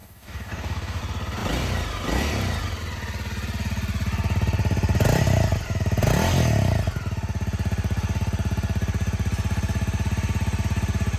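2017 Honda CRF250L's single-cylinder four-stroke engine idling with an even pulse. It is blipped up in revs twice, about two seconds in and again around five and a half to six and a half seconds in, and falls back to idle each time.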